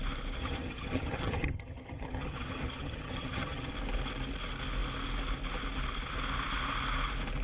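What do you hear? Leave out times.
DN iceboat under sail: a steady rush of wind and the hiss and rumble of its steel runners over smooth ice.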